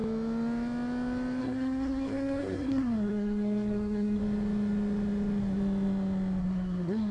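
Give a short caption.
Sport motorcycle engine heard from the rider's helmet, over steady wind noise. Its note climbs slowly under throttle and drops abruptly at gear changes, several times over.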